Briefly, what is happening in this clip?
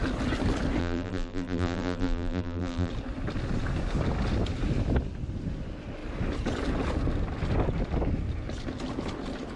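Wind buffeting the microphone of a mountain bike riding fast over rocky trail, with the bike's tyres and frame clattering over rock in sharp knocks.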